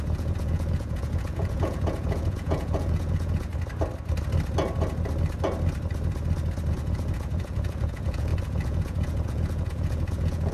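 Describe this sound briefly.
1966 Plymouth Barracuda's 318 two-barrel V8 idling steadily after a cold start, a constant low rumble of fast exhaust pulses, with scattered light ticks over it.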